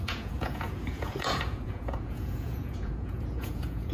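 A few faint clicks and one sharp click about one and a half seconds in: a small kitchen knife cutting a hard beef bouillon cube against the countertop.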